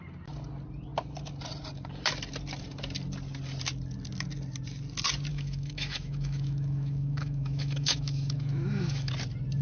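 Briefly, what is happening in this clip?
Split wooden sticks knocking and clattering against each other as firewood is laid into a clay tandoor. There are a few sharp clacks, over a steady low hum.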